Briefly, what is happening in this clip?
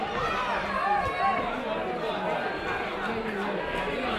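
Crowd of boxing spectators shouting and calling out to the fighters, many voices overlapping at a steady level.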